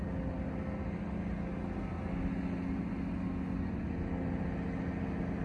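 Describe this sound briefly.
Volvo EC700 crawler excavator's diesel engine running under working load, its steady note shifting slightly in pitch now and then.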